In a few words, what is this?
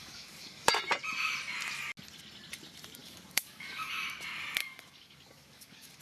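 rooster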